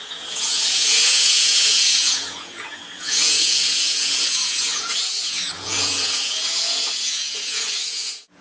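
Cordless drill with a thin bit drilling a small hole into a wooden block: a high whine in two runs, a short one and then a longer one, stopping abruptly about eight and a half seconds in.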